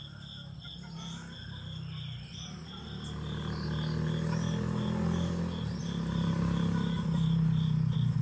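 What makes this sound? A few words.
rooster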